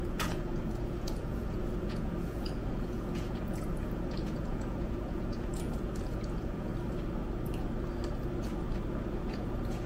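Someone eating leftover food: scattered faint clicks and handling sounds of food and plates over a steady low room hum.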